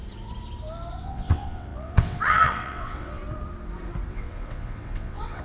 cologne, bruesseler platz, in front of church
fussball spielende kinder, windgeräusche in den bäumen, orgelmusik dringt durch das kirchenportal
soundmap nrw
- social ambiences/ listen to the people - in & outdoor nearfield